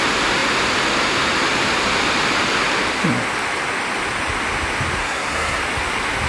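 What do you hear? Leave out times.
Steady rushing noise.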